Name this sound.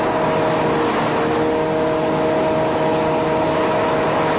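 hammer mill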